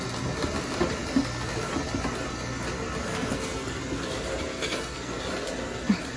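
Nama slow juicer running, its auger crushing apple pieces: a steady motor hum with a few short squeaks, the loudest near the end.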